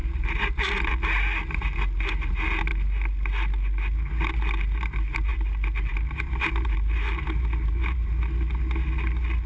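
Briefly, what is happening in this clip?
ATV engine running steadily, heard from a camera mounted on the quad.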